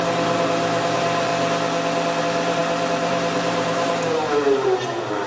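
Wood shaper's motor and belt-driven spindle running steadily on freshly replaced spindle bearings: good smooth running, with only the belt whining. About four seconds in it is switched off, and its pitch falls as it spins down, with a few light clicks.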